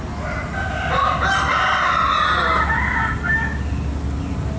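A rooster crowing once, a single call of about two seconds that peaks midway, over a steady low rumble.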